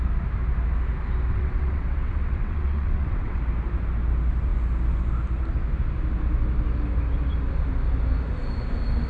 Zhiben, Taitung City - Environmental sounds
Traffic Sound, Town, Plaza in front of the temple, Environmental sounds, Binaural recordings, Zoom H4n+ Soundman OKM II ( SoundMap20140117- 3)
Taitung County, Taiwan